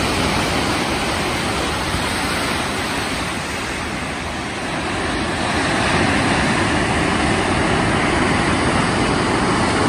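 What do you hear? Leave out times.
Ocean surf breaking and washing over rocks below a cliff.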